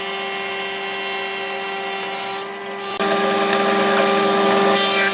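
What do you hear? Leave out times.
Combination jointer and thickness planer running with boards fed through: a steady motor hum under a dense cutting hiss that drops out briefly a few times between boards.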